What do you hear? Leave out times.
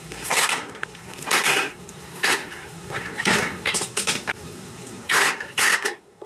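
Plastic Dragon Ball balls rolling down a marble run and dropping one after another into the bed of a tin toy truck: an irregular string of sharp clattering knocks as they hit the metal and each other.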